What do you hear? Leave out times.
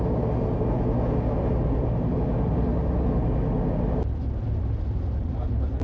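Steady, loud running noise inside an Indian Railways AC double-decker coach moving at about 100 km/h: a low rumble of wheels on rail with the coach's hum. The noise changes abruptly a couple of times.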